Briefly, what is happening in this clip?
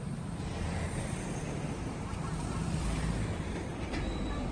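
Roadside traffic noise: a steady low rumble of passing vehicles.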